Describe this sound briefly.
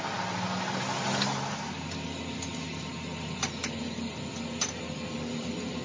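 Scattered metal clicks and clanks from hands working a lathe's tool post and compound slide, with a low machine hum underneath.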